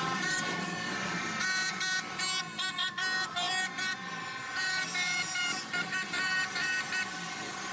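Many motorbike horns honking at once over the hubbub of a crowd and motorbike engines. From about one and a half seconds in, one horn sounds in a rapid run of short, repeated toots.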